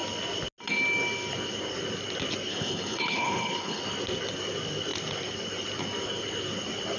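Thin aluminium bowl clinking about five times as ginger and garlic are cut into it with a knife; two of the clinks ring briefly like a small bell. A steady hiss runs underneath.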